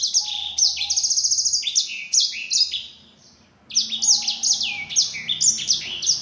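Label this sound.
songbird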